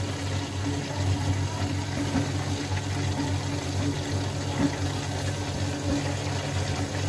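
A steady low hum with an even rushing, water-like noise over it.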